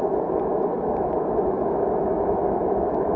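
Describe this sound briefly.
Steady, muffled underwater rush picked up by a camera below the water's surface, with faint scattered clicks.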